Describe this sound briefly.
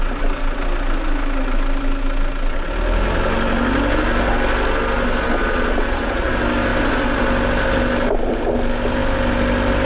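Forklift engine running steadily.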